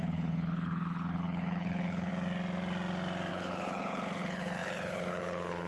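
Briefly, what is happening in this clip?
Single-engine light aircraft's piston engine and propeller during low passes.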